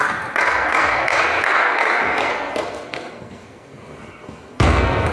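Brief clapping from a small crowd between table tennis points, fading out after about three seconds. Near the end comes a sudden loud thump.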